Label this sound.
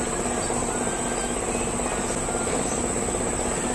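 insect trill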